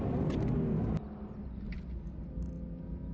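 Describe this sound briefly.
Porsche 911 GT3 RS's naturally aspirated flat-six on a hard track lap, revving high through the gears and dropping back under braking.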